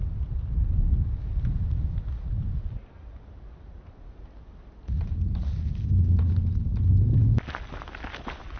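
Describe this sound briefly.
Footsteps crunching on a frozen, rocky trail, with wind rumbling on the microphone in two gusts.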